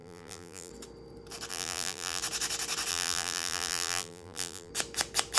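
Fine 320-grit sandpaper rubbed lightly back and forth over the carbon brush of a power window motor, cleaning gunk off its contact face: a run of quick, even scratchy strokes from about one and a half seconds in to about four seconds, then a few light separate scrapes.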